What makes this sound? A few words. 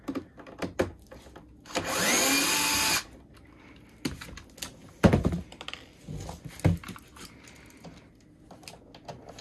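cordless drill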